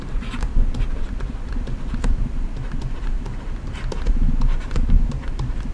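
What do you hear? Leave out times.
Stylus writing on a tablet screen: a run of light, irregular taps and scratches as words are handwritten.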